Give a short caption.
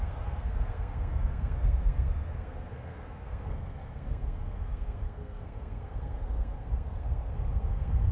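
Airbus A350-941's Rolls-Royce Trent XWB engines running at low power as it taxis: a distant hum with a faint steady whine, over a heavy low rumble that swells and fades.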